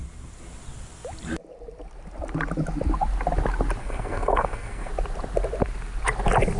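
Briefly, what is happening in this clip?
Water sloshing and gurgling around a submerged action camera in shallow water, heard muffled, with many small knocks and clicks.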